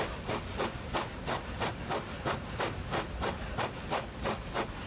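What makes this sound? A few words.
steam locomotive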